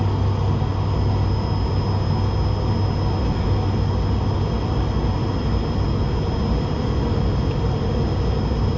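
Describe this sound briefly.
Steady drone of an ATR 72-600's two Pratt & Whitney PW127 turboprop engines and propellers, heard inside the cockpit together with airflow noise on the descent.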